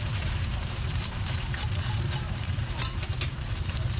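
Oil sizzling around garlic chive cakes frying on a large flat metal pan, with scattered light clicks and scrapes of a metal spatula and tongs against the pan. A steady low rumble runs underneath.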